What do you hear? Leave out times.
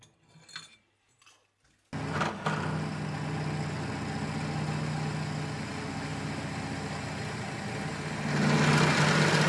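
Drill press motor switched on and running steadily, with the twist bit cutting into a steel pipe clamped in the vise.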